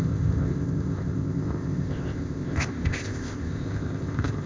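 ATV engines running with a steady low drone, and a few short clicks about three seconds in.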